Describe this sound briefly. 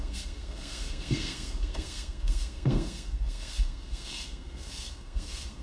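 Natural-bristle paintbrush stroking oil along the grain of an ash worktop: repeated soft swishes of bristles on wood.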